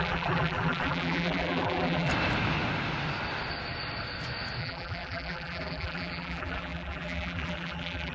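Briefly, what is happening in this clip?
Boeing 787-8 Dreamliner's twin turbofan engines during the landing roll: a loud rushing jet noise with a deep rumble.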